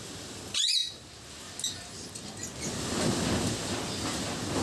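Lovebird calls: one loud, sharp, pitch-bending squawk about a second in and a shorter, fainter chirp a second later. After that comes a steady low rustling noise.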